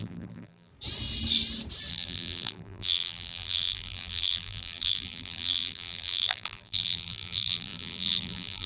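A click, then the whine of a 9g micro servo converted to continuous rotation, driving a small screw through its plastic gear train. The high whine swells and fades in a steady rhythm, stopping briefly twice.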